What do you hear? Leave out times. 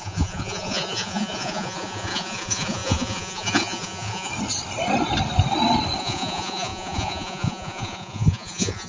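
Heavily overloaded truck crawling over a rough rocky track: scattered knocks and creaks from the loaded body.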